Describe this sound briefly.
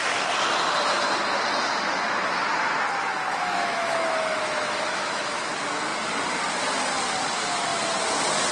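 Road traffic on a wet, snowy street: the hiss of tyres on slush swells and fades as vehicles pass.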